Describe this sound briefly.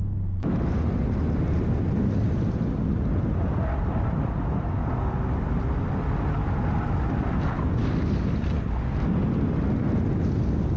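Subaru WRX STI's turbocharged flat-four engine running steadily under way, heard from inside the cabin.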